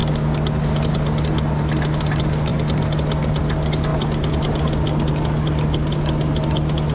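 Grimme Tectron 415 self-propelled potato harvester working, heard close up at its digging front: a steady engine hum under a rapid, irregular clicking clatter from the lifting and intake web as soil and potatoes pass through.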